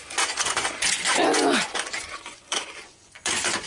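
Rustling and clattering handling noise as a pool skimmer net holding a baby snake and debris is carried and jostled, in a string of short irregular bursts. A brief wordless vocal sound, falling in pitch, comes about one and a half seconds in.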